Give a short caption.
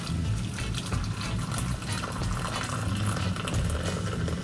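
Hot water pouring steadily from a glass electric kettle into a ceramic teacup of instant coffee.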